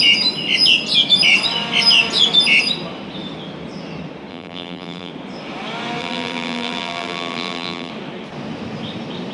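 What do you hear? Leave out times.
Songbird singing in a tree.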